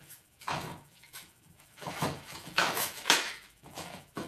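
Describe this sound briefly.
Handling noise from the 3D printer kit's frame panels, covered in brown protective paper, being lifted out of and knocked against a polystyrene foam packing tray: irregular scraping, rubbing and knocks.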